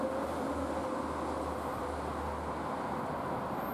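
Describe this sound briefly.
Passenger coaches rolling past at speed: a loud, steady rumble of steel wheels on the rails with some clatter, carrying on as the last coach pulls away.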